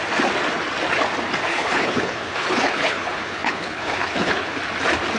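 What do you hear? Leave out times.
Small waves lapping at the shore: a steady wash of water with many small splashes and trickles.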